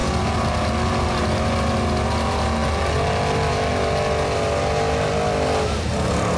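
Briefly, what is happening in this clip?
Big-engined lifted mud trucks running loud and steady.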